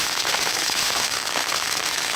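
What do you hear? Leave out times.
Heavy thunderstorm rain pouring down steadily: a dense patter of countless drops hitting surfaces.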